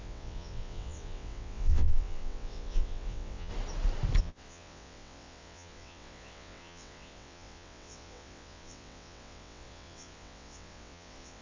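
Low rumbling and knocks of a camera being handled, with one loud bump about two seconds in. It cuts off suddenly about four and a half seconds in, leaving a quiet outdoor background with scattered faint, short high chirps and ticks.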